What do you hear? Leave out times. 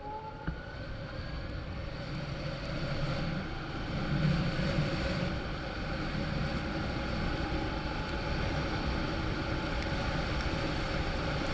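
Ather 450X electric scooter accelerating at full throttle in Warp mode.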